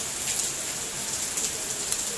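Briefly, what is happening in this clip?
Steady high hiss with scattered faint metallic clicks as the two 10 mm bolts are fitted by hand into a small four-stroke generator engine's connecting-rod cap.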